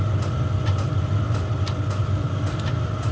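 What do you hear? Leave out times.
A steady low mechanical hum, with scattered small metallic clicks of a spanner and loose steel parts on a hand pump's linkage as its nut is undone.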